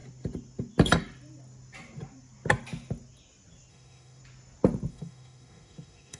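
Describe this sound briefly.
Scattered knocks and clinks of a chainsaw crankcase and small metal parts being handled and fitted together.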